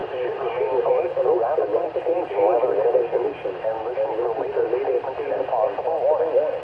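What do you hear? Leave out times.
A weather radio broadcast voice reading a weather bulletin through the small speaker of a Midland weather alert radio. It sounds narrow and thin, with a few short pauses between phrases.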